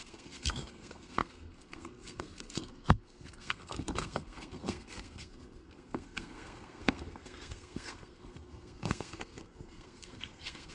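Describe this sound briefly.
Small metal clicks and scrapes of pliers working a retaining pin loose on a tractor's brake linkage.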